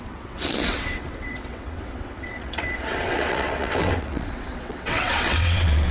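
Two short brushing or rustling noises, then a steady low engine hum that starts about two-thirds of the way in.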